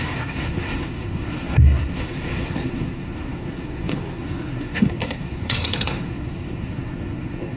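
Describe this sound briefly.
Lab-bench handling.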